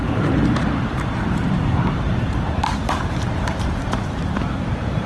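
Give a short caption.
Small rubber handball being struck by hand and smacking off a concrete wall and pavement during a one-wall handball rally.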